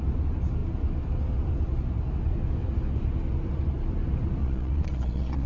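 Steady low rumble of an intercity bus cruising on a highway, heard from inside the passenger cabin: engine and road noise. A couple of light clicks near the end.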